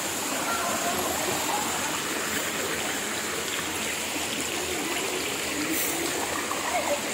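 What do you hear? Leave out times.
A rocky mountain stream running steadily over boulders, an even rush and trickle of water, with faint voices now and then.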